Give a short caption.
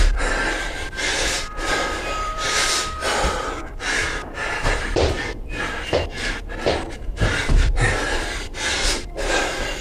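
A man gasping and panting hard for breath in quick, repeated breaths while doing Navy SEAL burpees. A few dull low thumps come from his hands and feet landing on the floor.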